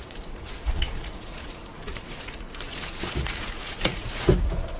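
Plastic wrapping crinkling and rustling as hands grip a plastic-wrapped 3D printer to lift it out of its box, with a few knocks and thumps, the loudest about a second in and near the end.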